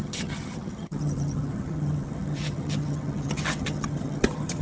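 A tennis racket strikes a ball once with a sharp pop near the end, over a steady low rumble that grows louder about a second in, with faint scuffs of shoes on the court.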